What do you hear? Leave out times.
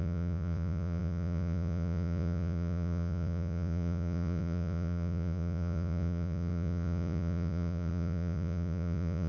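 Light piston airplane's engine and propeller running at steady high power through the takeoff and climb-out, heard from inside the cabin as a loud, even drone that does not change.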